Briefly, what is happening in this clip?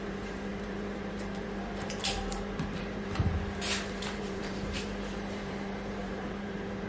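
HP Z800 workstation running with a steady low hum and fan whir. A few light clicks and knocks from the metal case being handled.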